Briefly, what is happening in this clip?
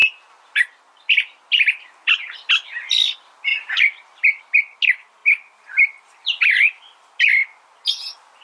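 California thrasher singing.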